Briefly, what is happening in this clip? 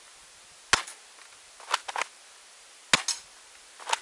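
Cheap plastic toy Uzi BB gun being fired over and over.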